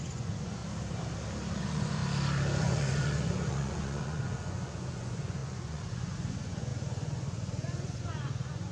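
A steady low motor-vehicle engine hum, swelling louder between about one and a half and three and a half seconds in, with a few brief high squeaks about eight seconds in.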